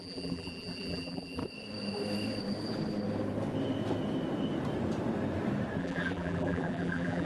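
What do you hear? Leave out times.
Electric Rhaetian Railway train running along the Bernina line.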